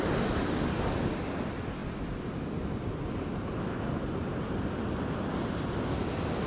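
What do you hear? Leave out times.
Ocean surf breaking and washing up a sandy beach, a steady rush with a couple of louder surges of spray, mixed with wind buffeting the microphone.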